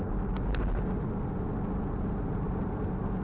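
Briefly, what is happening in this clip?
Steady drone of a vehicle's engine and tyre noise on a sealed road, heard from inside the cabin while driving.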